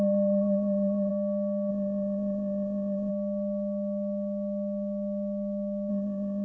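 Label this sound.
singing bowl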